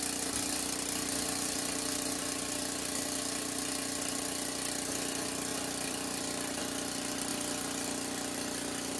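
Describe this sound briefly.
Briggs & Stratton 6 hp Intek engine on a pressure washer, just started and running steadily on its own. The owner takes it to have low compression, likely from bad piston rings or piston.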